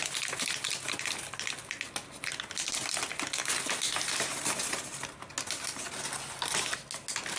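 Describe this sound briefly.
Paper and foil packaging crinkling and rustling under handling.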